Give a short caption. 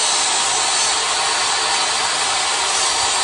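Portable jobsite table saw.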